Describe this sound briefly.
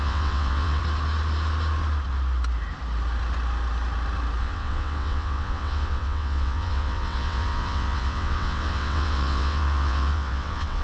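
Racing go-kart engine running hard, heard from on board the kart. Its note rises and falls gently with the throttle through the corners over a heavy low rumble.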